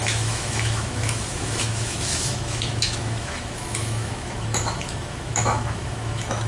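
Light clicks and scrapes of a knife and fork against a plate and bowl while eating, scattered and irregular, over a low hum that swells and fades about once a second.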